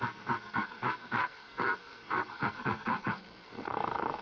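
Gorilla vocalizing in a rapid, irregular series of short calls, about three a second, with a longer, rougher call near the end.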